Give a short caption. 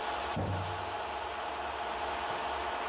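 Steady mechanical whir and hiss of a film projector running.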